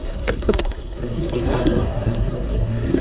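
Stunt scooter wheels rolling on skatepark concrete, a steady low rumble, with a couple of sharp clacks about half a second in as the scooter lands.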